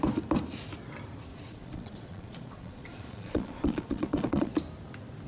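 Clear acrylic stamp block tapping against a watermark ink pad and cardstock: three quick taps near the start, then a rapid run of about eight taps around three and a half seconds in, as the stamp is inked and pressed.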